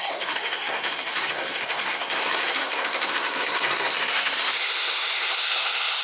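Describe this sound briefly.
Miniature railway steam locomotive with its passenger train, growing steadily louder as it approaches.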